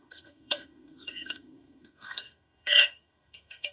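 A metal fork scraping and clinking against a glass bowl as a marinade is scraped out over chicken in a metal baking tray: a string of short, sharp clinks and scrapes.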